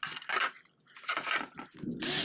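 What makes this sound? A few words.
cordless drill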